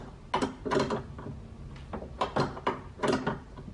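Ratchet tightening a 10 mm bolt on a car door's window-glass clamp: short metal clicking strokes in two irregular clusters, with a lull about halfway through.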